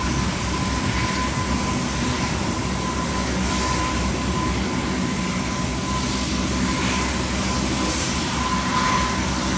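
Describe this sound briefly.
P-3K2 Orion's four Allison T56 turboprop engines running on the ground: a steady drone with a constant high whine.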